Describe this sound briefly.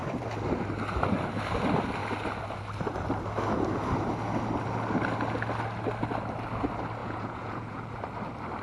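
Water splashing and sloshing as dogs swim and run through shallow water, an irregular patter of small splashes.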